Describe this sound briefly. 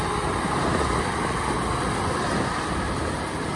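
Kubota DC-105X combine harvester's diesel engine running steadily as the machine harvests rice.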